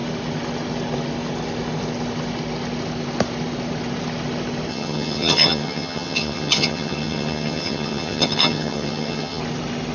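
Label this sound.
hum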